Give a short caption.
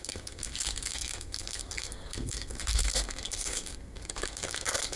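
Foil wrapper of a trading-card pack being torn open and crinkled by hand: a quiet run of crackles and rips.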